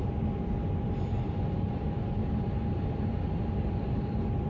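Steady low background hum with a faint constant high tone running through it, and a couple of brief soft hisses.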